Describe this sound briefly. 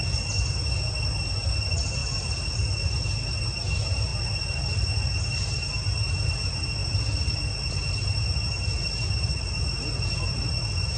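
Steady insect chorus, two high unbroken drones, over a low rumble.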